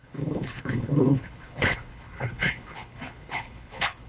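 Two small dogs playing together in a pet bed, with faint low growls for about a second, then a few short, sharp sounds.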